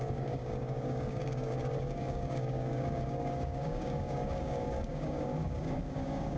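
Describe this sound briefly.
Eliminator Daytona speedboat's V8 OMC two-stroke outboard running steadily at speed, with a dense low rumble under its engine note.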